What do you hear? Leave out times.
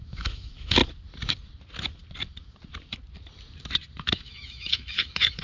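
Hoof knife paring the overgrown sole and frog of a neglected horse hoof.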